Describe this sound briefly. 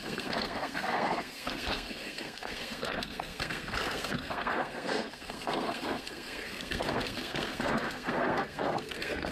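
Mountain bike descending a dirt trail, with tyres on loose ground, the bike rattling over bumps and wind buffeting the helmet-camera microphone.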